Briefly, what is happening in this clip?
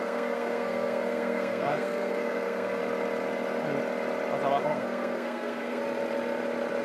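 Rosa vertical milling machine's spindle drive running steadily at a high setting of its variable-speed drive, a mechanical whir with several steady tones.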